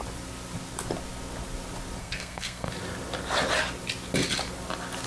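Plastic shrink wrap on a trading-card box being slit and scraped with a small cutter: faint, scattered scratches and crinkles, with a few louder scrapes in the second half.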